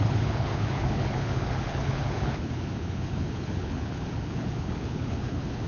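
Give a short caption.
Steady rush of a muddy river in flood, churning through trees.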